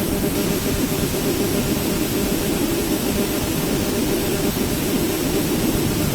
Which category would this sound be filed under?
Soundscapes > Nature